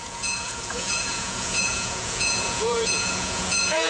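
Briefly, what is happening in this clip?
Diesel locomotive hauling an ore train sounds a long multi-tone horn blast.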